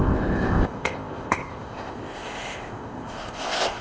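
Dry palm frond swept across rough pavement in scraping strokes, with two light clinks a little after a second in.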